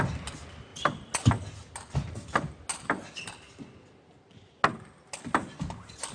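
Table tennis rally: the ball clicking sharply off the players' bats and the table in quick succession. There is a pause of about a second just past the middle before the strikes resume.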